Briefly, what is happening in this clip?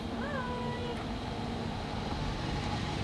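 Domestic cat meowing.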